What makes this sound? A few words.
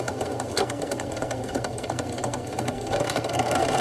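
sewing machine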